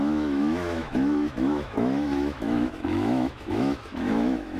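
Dirt bike engine on the move, the throttle opened and closed about twice a second, so the engine note climbs and drops in short surges.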